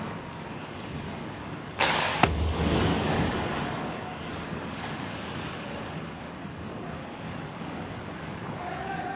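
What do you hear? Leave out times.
Ice hockey play at the goal.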